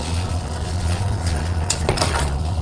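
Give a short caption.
A metal utensil stirring diced carrots, onions and browned meat in a stainless steel pot, with scattered light clicks and scrapes of metal against the pot over a steady low hum.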